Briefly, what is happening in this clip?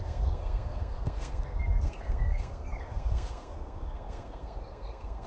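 Outdoor garden ambience: small birds chirping now and then over an uneven low rumble of wind, with soft footsteps and rustling in the grass.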